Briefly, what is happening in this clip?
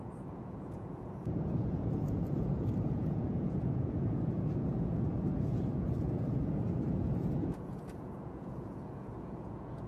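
Steady jet airliner cabin noise, the engines and rushing air heard from a window seat, in several short clips joined with abrupt changes in level.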